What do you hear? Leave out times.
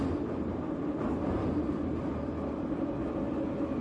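Metro train running between stations, heard from inside the carriage.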